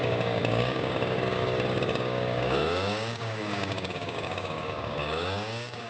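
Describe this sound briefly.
Tomos Colibri special racer's 50 cc two-stroke single-cylinder engine running through its specially adapted racing exhaust. It is revved by hand in repeated throttle blips, each rising sharply and sinking back.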